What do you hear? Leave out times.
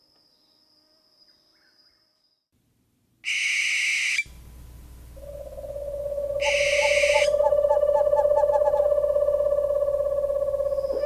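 Owl calls.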